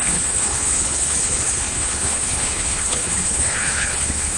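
A steady, high-pitched insect chorus from the pasture grass, unbroken throughout, over a low steady rumble.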